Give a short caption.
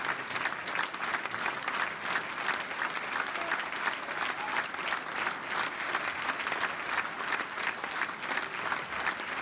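Large audience applauding, dense steady clapping.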